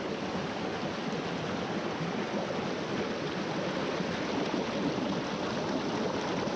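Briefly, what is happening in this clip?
Shallow creek water rushing over rock ledges in small cascades, a steady rush.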